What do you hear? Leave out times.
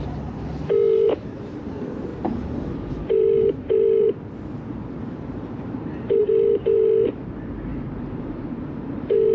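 British phone ringback tone played through a phone's loudspeaker while an outgoing call rings unanswered.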